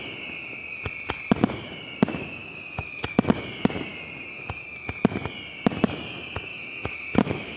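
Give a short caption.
Aerial firework shells bursting in rapid succession over a chain of repeating falling whistles.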